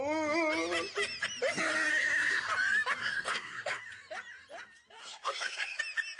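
Laughter, a warbling ha-ha-ha at first, then thinner giggles that get quieter toward the end.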